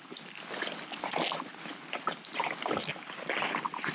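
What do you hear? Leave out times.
Footsteps crunching on rough ground as people hike down a hill, an uneven run of steps.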